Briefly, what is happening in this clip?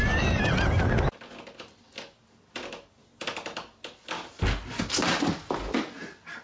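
A person's drawn-out cry of "oh".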